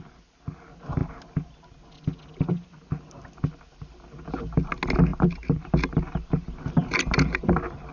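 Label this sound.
fishing reel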